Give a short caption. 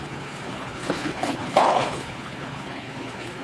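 Sparring sticks striking during stick-fighting sparring.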